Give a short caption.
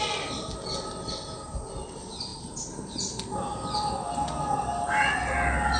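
Birds calling in the surrounding trees.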